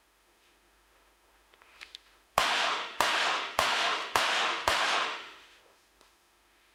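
.22 Short rapid-fire target pistol firing a five-shot series: five sharp shots in quick succession, a little over half a second apart, each echoing briefly in the indoor range hall.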